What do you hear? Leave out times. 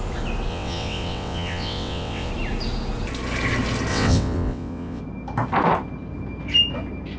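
Birds chirping over a steady outdoor hiss.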